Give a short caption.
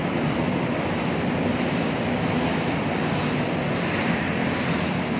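Steady machinery drone with a constant low hum under a rushing noise, no let-up or sudden events: heavy diesel equipment running during trailer loading on a ro-ro ship's deck.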